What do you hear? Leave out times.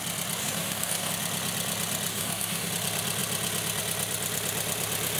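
Kolb Kolbra ultralight's engine and propeller idling with a steady drone as the plane taxis on the ground after landing.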